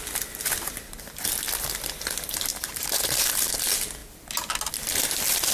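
Thin plastic bag crinkling as hands unwrap a mini-USB cable from it, in irregular rustles with a brief pause about four seconds in.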